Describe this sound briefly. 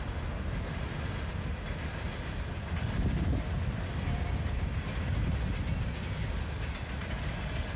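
Steady rumble of road traffic on the nearby road.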